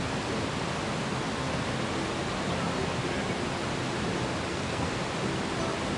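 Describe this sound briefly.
Rocky mountain stream rushing steadily over boulders and small cascades.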